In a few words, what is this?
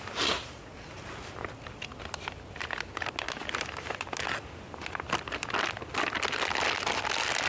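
plastic bag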